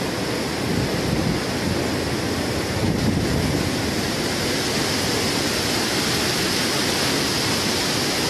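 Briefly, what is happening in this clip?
Muddy floodwater rushing and churning over a concrete spillway: a loud, steady, even rush of water.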